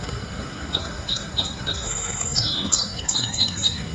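A songbird singing a quick series of short, high chirps and whistles, starting about a second in, over a steady low background noise.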